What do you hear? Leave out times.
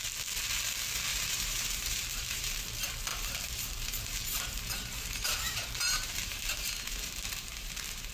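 Food sizzling and frying on a hot teppanyaki griddle as a steady hiss.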